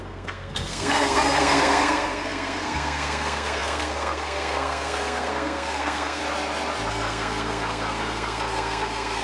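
Abrasive cut-off machine (chop saw) with a DC motor fed from a solar-panel supply, switched on about half a second in and then running steadily. It is loudest just after it starts; the steady running shows the machine working on DC power.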